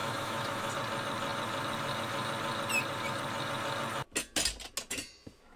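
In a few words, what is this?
leather machine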